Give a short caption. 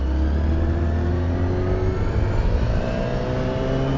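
Motorcycle engine heard from on board, pulling away and revving up.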